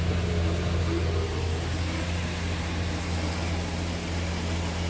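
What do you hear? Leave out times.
Scania R tractor unit's diesel engine idling, heard inside the cab as a steady low hum.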